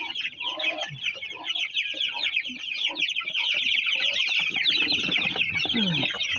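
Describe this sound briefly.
A crowded brood of 12-day-old broiler chicks peeping continuously, a dense chorus of many short, high cheeps overlapping.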